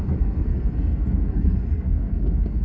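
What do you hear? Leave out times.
A car driving on city streets: a steady low rumble of engine and road noise.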